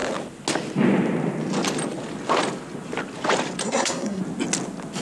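Irregular footsteps, knocks and clicks on a hard floor, with a short splash about a second in as water is thrown over a person.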